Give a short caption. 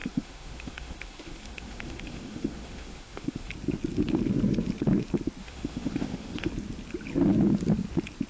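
Muffled underwater sound picked up by a camera held below the surface.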